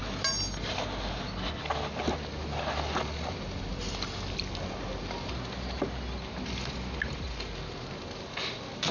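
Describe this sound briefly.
Beef ćevapi sizzling on a charcoal grill grate, a steady frying hiss.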